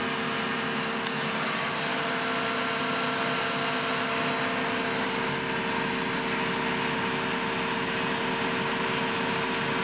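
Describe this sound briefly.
Miele W 720 front-loading washing machine spinning its drum at a steady high speed: a constant motor whine with a rush of air and water.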